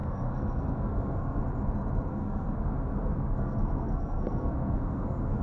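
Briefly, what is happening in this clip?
Steady road and engine noise of a car driving, heard inside its cabin, with scattered light ticks and clicks.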